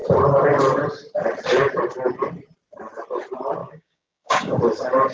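A person's voice speaking, in three stretches with short pauses between them.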